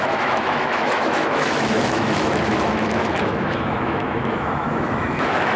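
Jet noise from an F/A-18 fighter flying past overhead: a steady rush, loudest around two seconds in, that thins out in its upper range after about four seconds.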